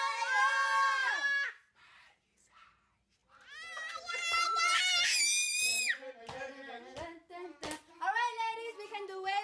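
A toddler and adults shouting long, drawn-out calls in turn, call and response. The second call, about three and a half seconds in, climbs to a high scream.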